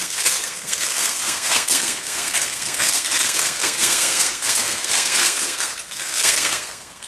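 Plastic wrapping and packing paper rustling and crinkling as items are handled and pulled out of a cardboard box, with a sharp crackle about two seconds in; it quietens near the end.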